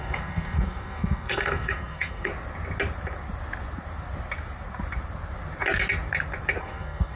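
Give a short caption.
Close-up hand-work noise with scattered light clicks and knocks as a screw on an outboard carburetor linkage is tightened.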